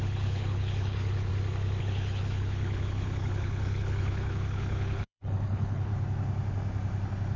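Linde forklift engine running steadily while carrying a heavy semi-truck cab on its raised forks, a loud low hum. The sound drops out completely for a split second a little over halfway through.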